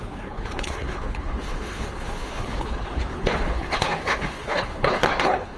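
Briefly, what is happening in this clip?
Metal hook and rod knocking and clinking against a stainless steel roasting tray a few times, over a steady low rumble.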